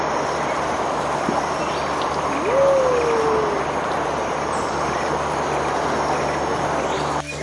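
Steady rushing of a shallow river running over rocks, with a single short hooting call that rises and then falls about three seconds in.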